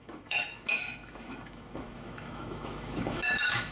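Metal cutlery clinking on plates: two clinks within the first second, then a quick run of clinks near the end.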